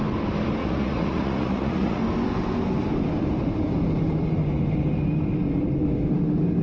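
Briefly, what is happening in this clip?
Sportsman modified dirt race car's V8 engine at racing speed, heard from on board: the engine note climbs under full throttle and drops back as the driver lifts for each turn, over and over lap after lap.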